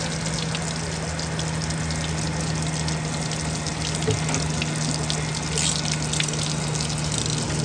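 Water hissing and dribbling from a leak in a 2-inch steel pipe under a partly tightened patch clamp, over a steady low hum. A few short clicking bursts in the last three seconds as the clamp's nuts are run down with a socket ratchet.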